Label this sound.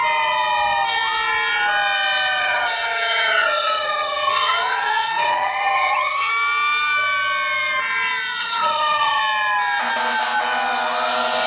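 siren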